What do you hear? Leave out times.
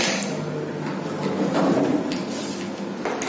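Drawing pencils handled on a desk.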